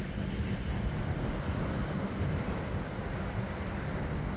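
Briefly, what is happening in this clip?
Wind buffeting the microphone in a steady, fluttering low rumble, over the wash of ocean surf on a sandy beach.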